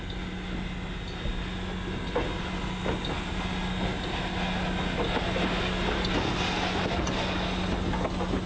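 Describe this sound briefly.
Small 0-4-0 tank steam locomotive hauling passenger coaches past at low speed.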